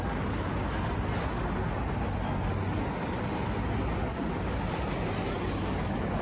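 Steady rumble of street traffic, with no distinct events standing out.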